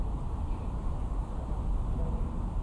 The Tram Station at Prestwich, Manchester.
Manchester UK, 29 October 2008